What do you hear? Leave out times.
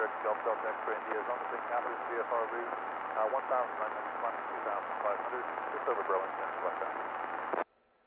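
Aircraft VHF com radio transmissions heard through the intercom: two long stretches of thin, narrow-band radio voice, each switching on and cutting off abruptly, with a short blip between them and near silence in the gaps.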